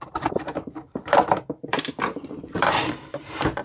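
Clicking and clattering of hand tools and parts on a workbench: a Torx screwdriver and a small screw set down and a plastic corner lens worked loose from a Jeep Grand Cherokee header panel, with louder clatters about one, one and a half and two and a half seconds in.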